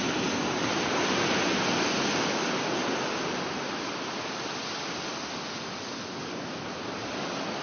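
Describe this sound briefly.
Rough sea surf breaking on a pebble beach in strong wind.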